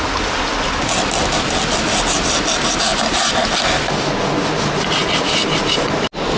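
Kitchen knife slicing red onion on a wooden cutting board: a quick run of cutting strokes against the board, then a few lighter cuts through a tomato near the end. Under it, the steady rush of a stream.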